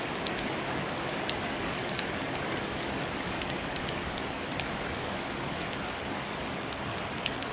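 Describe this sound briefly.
Steady wash of ocean surf and wind on an open beach, with scattered faint ticks.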